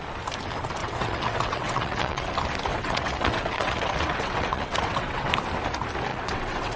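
Horse's hooves clip-clopping on stone paving as it draws a wooden cart, with the general bustle of a busy street around it.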